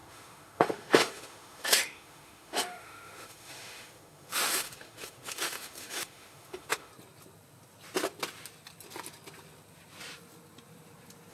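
Food-prep handling at a steel pot: scattered sharp clicks and knocks, two of them ringing briefly, mixed with rustling and crinkling, as a whole stuffed chicken is set into the foil-lined pot.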